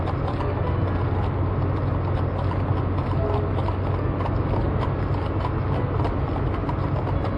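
Horses' hooves clip-clopping on a street among many small irregular clicks and rattles, over a steady low hum.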